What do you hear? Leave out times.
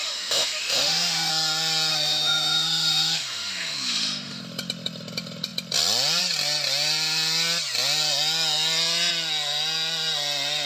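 Stihl MS 881 two-stroke chainsaw cutting into a red mahogany trunk at full throttle. Its engine pitch dips and recovers repeatedly.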